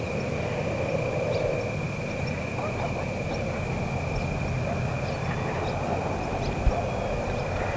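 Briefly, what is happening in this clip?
Outdoor evening ambience: a steady, unbroken high-pitched insect chorus over a constant low rumble.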